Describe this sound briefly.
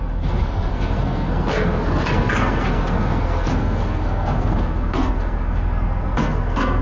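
Scrap being unloaded by hand from a truck: a string of irregular clanks, bangs and scrapes.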